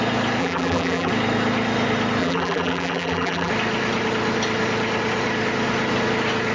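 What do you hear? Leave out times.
Kubota compact tractor's diesel engine running steadily while the front loader's hydraulics raise and work the quick-attach pallet forks.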